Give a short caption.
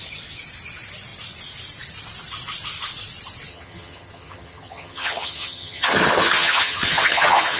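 Steady high-pitched insect chorus, with two bouts of splashing in the water.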